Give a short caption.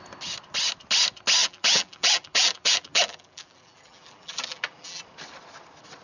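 Cordless 20 V drill driving self-tapping screws into the aluminium solar-panel frame.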